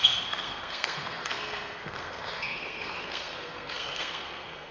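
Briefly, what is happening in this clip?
Table tennis players' shoes squeaking briefly on the court floor, several times, between points.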